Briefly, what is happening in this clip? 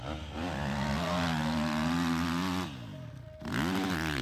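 Four-stroke dirt bike engine revving hard under load as it climbs a sand hill, held at high revs.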